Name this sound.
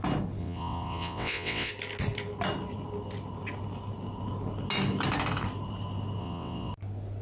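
cooking spray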